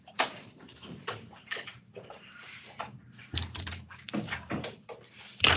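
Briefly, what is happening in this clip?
Handling noise: an irregular run of clicks and knocks of paper and small objects, as pages are turned to the notes, over a faint low hum.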